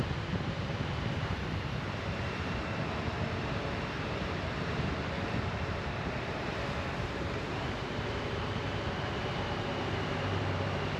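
Honda Gold Wing's flat-six engine running at steady cruising speed inside a road tunnel, under steady wind rush over the microphone and tyre noise.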